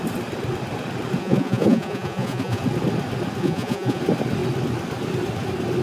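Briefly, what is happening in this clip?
Motorcycle engine idling steadily, with a few short knocks.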